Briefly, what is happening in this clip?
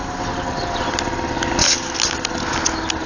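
A car passes.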